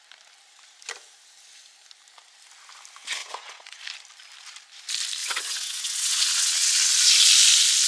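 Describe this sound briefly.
Floured brook trout going into hot olive oil in a frying pan over a campfire: a few scattered knocks and clicks.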